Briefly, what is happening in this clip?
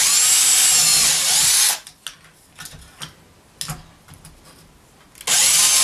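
Porter-Cable cordless drill running in seven short bursts.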